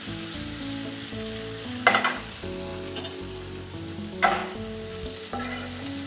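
Cherry tomatoes and olives sizzling in hot olive oil in a sauté pan, tossed and stirred as the sauce forms. A spoon knocks sharply against the pan twice, about two seconds in and again halfway through.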